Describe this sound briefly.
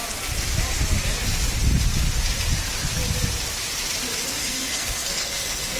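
Heavy rain falling steadily on a street.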